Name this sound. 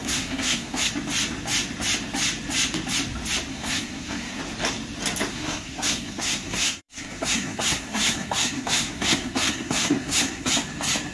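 meat pounding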